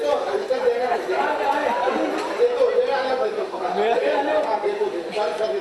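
Only speech: actors speaking their lines on a theatre stage, with the echo of a large hall.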